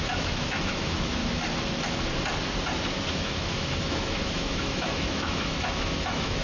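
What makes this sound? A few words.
metal parts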